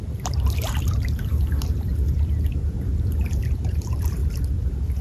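Small waves lapping and trickling over a pebble beach, with faint irregular splashes over a steady low rumble.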